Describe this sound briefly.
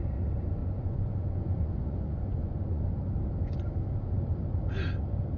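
Pickup truck cruising at highway speed, heard from inside the cab: a steady low engine drone with tyre and road noise.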